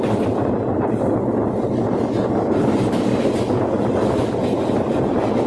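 Moving passenger train heard from the side of a coach: a steady rush of wheel-on-rail noise and wind, with faint wheel clatter.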